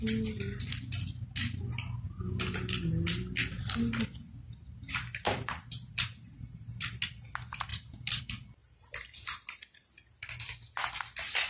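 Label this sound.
hair straightener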